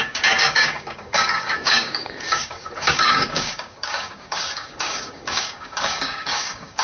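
Hand tools working on metal hardware: a run of short, irregular scraping and clicking strokes, a few per second, as the attic lift's motor is bolted in place.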